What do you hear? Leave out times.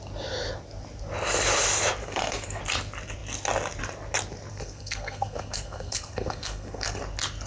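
Close-up mouth sounds of a person chewing mouthfuls of mutton dum biryani eaten by hand: wet chewing with many short smacking clicks throughout.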